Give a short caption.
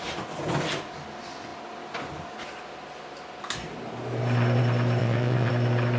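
A few knocks and clunks.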